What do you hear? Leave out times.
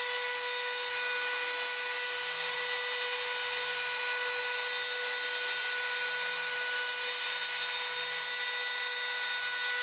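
Makita trim router spindle on a CNC router running at a steady high speed while its bit carves a 3D relief into MDF board: one unbroken high-pitched whine with a hiss of cutting over it.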